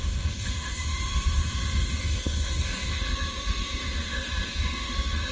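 Small quadcopter's electric motors and propellers whining in several steady high tones as it descends under automatic return-to-launch control, with a low rumble of wind on the microphone.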